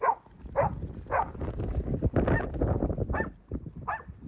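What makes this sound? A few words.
dog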